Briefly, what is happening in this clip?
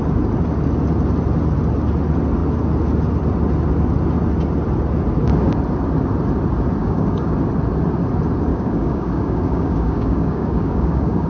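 Steady engine and airflow noise inside the passenger cabin of an Airbus A320 in flight, a low, even rumble with no change in pitch.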